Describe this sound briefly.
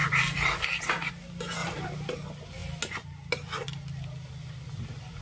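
Steel ladle stirring and scraping potatoes frying in a metal kadhai, with sizzling and repeated sharp clinks of the ladle against the pan.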